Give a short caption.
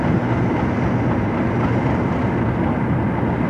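Class 37 diesel locomotive's English Electric V12 engine idling with a steady low drone.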